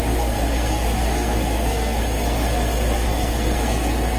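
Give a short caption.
Steady low hum and hiss of background noise.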